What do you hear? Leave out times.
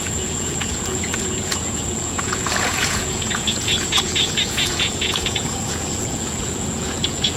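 Water pouring and splashing out of two pipes set in a mud dam into a basket fish trap, with many small splashes.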